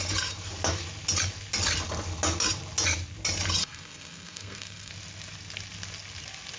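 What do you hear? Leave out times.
Stir-frying in a hammered steel wok: a flat metal spatula scrapes and tosses chicken momos, capsicum and onion over a steady sizzle.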